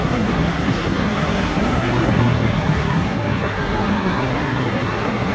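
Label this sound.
traffic noise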